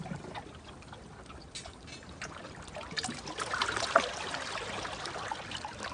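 Seawater trickling and lapping among shoreline rocks, with small splashes and drips as a hand crab net is worked in the shallow water, busiest around the middle.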